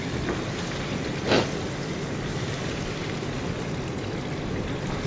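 Marinated chicken simmering in ghee and yogurt in a pan, a steady gentle sizzle as the yogurt's water cooks off. One brief tap about one and a half seconds in.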